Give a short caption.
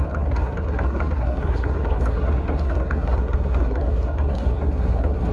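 Vintage crawler tractor's engine running steadily, driving a long flat belt to a threshing machine, with a light rhythmic ticking over the engine note.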